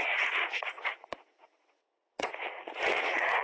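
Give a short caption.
Loud crackling, distorted noise coming through video-call audio, in two bursts that each open with a sharp click.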